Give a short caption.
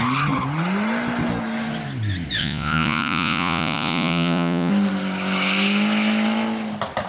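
Ford Cosworth rally car's turbocharged four-cylinder engine revving hard through its gears, the engine note climbing and dropping again and again as the car is driven flat out on a tarmac rally stage.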